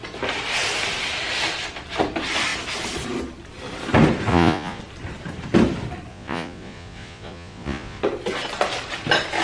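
Cardboard box and styrofoam packing inserts being handled during unpacking: rustling and scraping, then a few sharp knocks about three and a half to five and a half seconds in, with smaller clicks and taps after.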